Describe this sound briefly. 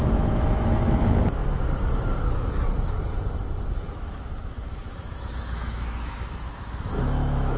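Bajaj Pulsar RS200's single-cylinder engine running on the move.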